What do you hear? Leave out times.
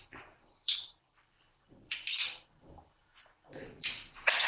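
A spoon scraping and tapping inside a small glass bowl in a run of short, irregular clinks, scraping the last of the cooking oil out into a frying pan.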